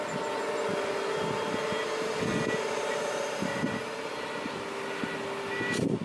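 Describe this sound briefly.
Doosan DX225LCA crawler excavator working at a distance: its diesel engine running under load with a steady hum and a hydraulic whine as the boom lifts.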